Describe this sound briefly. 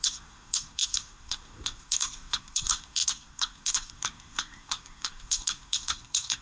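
Hand ratchet cable tool clicking stroke by stroke as it works around a thick black power cable.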